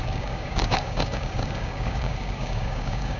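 Wind rushing over a GoPro camera's microphone and road bike tyres rolling on a concrete street at about 15 mph, a steady low rush, with a few sharp clicks about half a second in.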